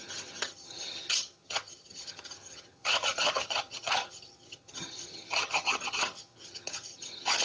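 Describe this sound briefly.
A handheld paper distresser tool scraped along the edge of kraft cardstock in short, irregular strokes, each pass a dry rasping scrape that roughens and frays the paper edge.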